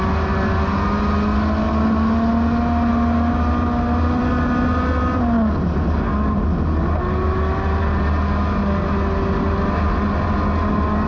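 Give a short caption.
Dirt-track race car's engine heard from inside the cockpit, over a constant heavy low rumble.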